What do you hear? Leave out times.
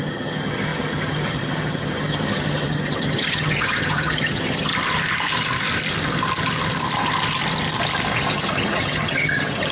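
Water poured from a jug into a large pot, splashing onto a piece of raw beef as the pot fills.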